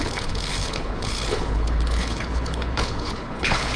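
Trials bike freewheel ratcheting and its tyres rolling on paving, with a few light knocks as the bike hops on its rear wheel and lands.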